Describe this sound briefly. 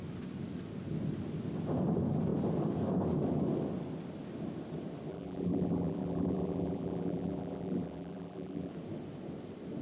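Thunder over steady rain during a thunderstorm.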